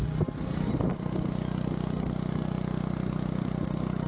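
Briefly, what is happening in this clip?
A vehicle engine running steadily.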